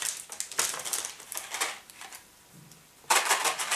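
Candy packaging crinkling and rustling as wrappers and packets are handled, in irregular bursts. It goes quieter a little past halfway, then a louder burst of crinkling comes near the end.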